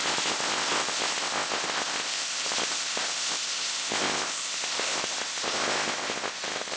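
Water splashed onto a very hot iron tawa, sizzling and crackling loudly as it boils off in steam; the crackle thins a little toward the end. This is the tawa being readied with water, as for dosa, before the batter goes on.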